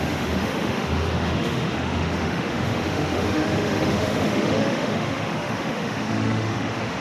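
Steady road traffic noise: a continuous even rush of vehicles passing on a busy multi-lane city road.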